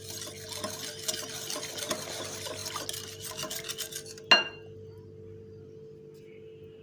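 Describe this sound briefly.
Wire whisk beating plain yogurt smooth in a bowl.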